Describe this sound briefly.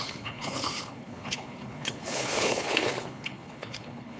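People slurping and chewing cold naengmyeon noodles, with chopsticks clicking and tapping against large stainless steel bowls; a few longer slurps stand out among the many small clicks.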